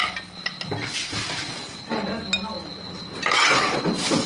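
Scattered light clinks and knocks of a metal ladle against an aluminium pot and dishes, with a louder clatter about three and a half seconds in.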